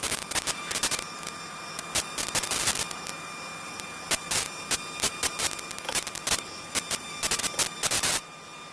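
Irregular clusters of sharp crackling static in a camera's audio, going for about eight seconds and stopping abruptly, leaving a steady hiss with a faint high hum. The uploader takes it for electromagnetic interference with the camera.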